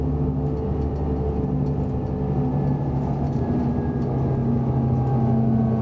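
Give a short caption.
A New Flyer XD40 transit bus heard from inside the cabin at highway speed: its Cummins ISL9 inline-six diesel and Allison WB-400R automatic transmission running steadily under road and tyre noise.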